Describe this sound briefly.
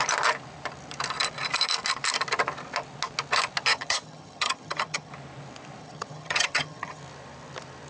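Metal clicking and rattling of a universal antenna mount being handled.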